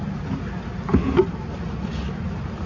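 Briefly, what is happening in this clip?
Macaques wading and pawing in a shallow muddy puddle.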